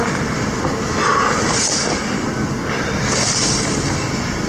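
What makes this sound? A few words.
wind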